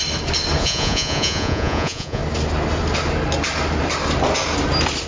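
Pedestal spot welder welding fittings onto a steel motorcycle mudguard: a steady low hum with many sharp crackling clicks from the electrodes.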